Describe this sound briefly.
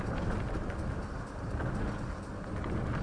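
Road and tyre rumble of a moving car heard from inside the cabin through a windshield dashcam's microphone, with scattered knocks from bumps in the road.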